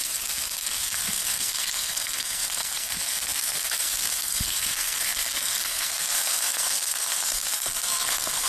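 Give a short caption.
Chunks of duck breast frying in oil in a nonstick frying pan on a portable gas stove: a steady sizzle with fine pops and crackles.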